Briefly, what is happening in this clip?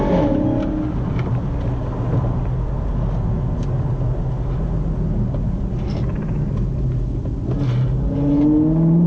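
Supercharged 6.2-litre HEMI V8 of a Dodge Charger Hellcat heard from inside the cabin while driving.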